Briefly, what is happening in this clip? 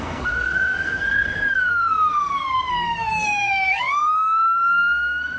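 UK ambulance siren wailing.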